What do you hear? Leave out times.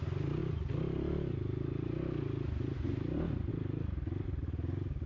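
Dirt bike engine running as the bike is ridden through deep mud.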